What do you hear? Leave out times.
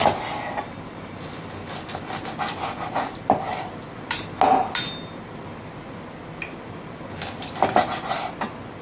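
Knife slicing through cooked chashu pork and tapping down onto a plastic cutting board, with a steel fork clicking against the blade and board. Irregular sharp taps and short scrapes.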